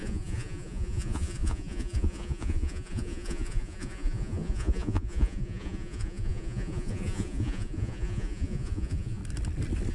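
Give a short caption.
Mountain bike rolling fast down a dry dirt trail: a steady rumble of tyres on dirt and wind on the microphone, with frequent small clicks and rattles from the bike over rough ground.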